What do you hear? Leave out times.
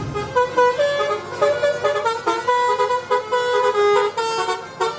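Telolet horn on a tour bus.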